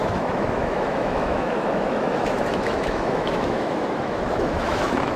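Shallow river water rushing over stones close to the microphone, with a few short splashes as a hooked rainbow trout thrashes at the surface while being landed by hand.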